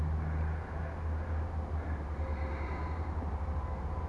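A steady low hum with faint background noise, and no distinct event.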